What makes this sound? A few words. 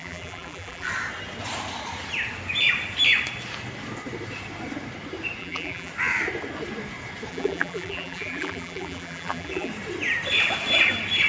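birds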